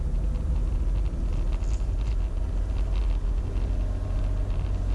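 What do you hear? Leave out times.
A car's engine and road noise heard from inside the cabin while driving at speed, with a heavy low rumble and the engine note rising and falling.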